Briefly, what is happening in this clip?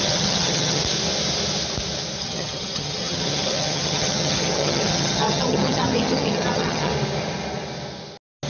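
Sliced squid, chillies and spice paste sizzling in a hot aluminium wok: a steady frying hiss as the mix is stirred with a metal spatula.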